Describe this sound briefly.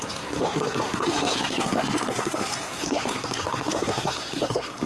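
Water bubbling.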